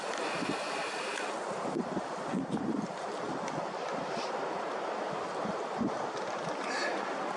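Outdoor ambience of light wind on the microphone and faint rustling, with a few soft scattered clicks and knocks.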